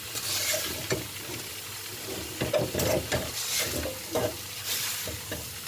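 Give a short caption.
Wooden spatula stirring a wok of peanuts in sugar syrup.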